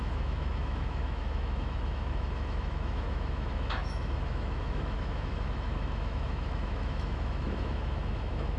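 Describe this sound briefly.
Heavy-truck diesel engine of a Peterbilt 362 cabover idling steadily.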